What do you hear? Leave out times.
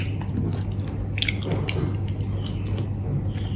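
Close-up chewing and biting of crispy fried chicken, with irregular crunches and small clicks of fingers tearing the meat.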